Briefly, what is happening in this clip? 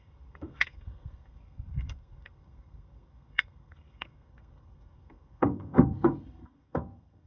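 Clicks and knocks of a Toyota Tundra bed-rail tie-down cleat being handled: a quick series of sharp clicks as its spring-loaded button is pressed, scattered ticks.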